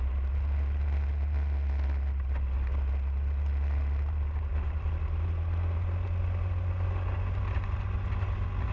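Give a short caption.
Briggs & Stratton LO206 single-cylinder four-stroke kart engine running hard, heard from on board the kart.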